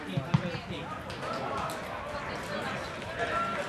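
Players and spectators calling out and talking over each other at a football ground, with two sharp thuds of a football being kicked about half a second in.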